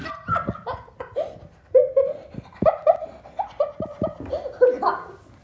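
A young person laughing, a run of short bursts of laughter with brief pauses between them, stopping shortly before the end.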